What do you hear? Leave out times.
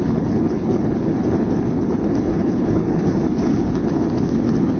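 Jet airliner cabin noise during takeoff and climb-out: the engines at takeoff power heard from a window seat as a steady, low rush.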